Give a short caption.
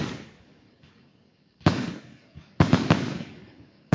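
Fireworks display: shells bursting in quick, irregular succession, loud sharp bangs each trailing off in an echo.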